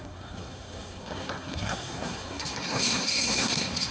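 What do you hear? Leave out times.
Light clicks and knocks of hard plastic toy parts being handled and fitted onto a plastic Minnie Mouse figure.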